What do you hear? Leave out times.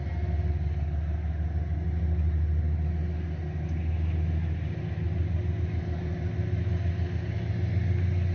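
Amtrak diesel passenger train pulling out of a station, with a deep steady engine drone and the rolling rush of the passenger cars going past.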